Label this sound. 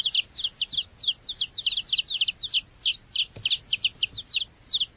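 farm animals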